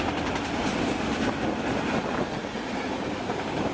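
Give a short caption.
Freight train of box cars and auto racks rolling past at speed: a steady heavy rumble of steel wheels on rail with clickety-clack and scattered sharp clicks and clanks.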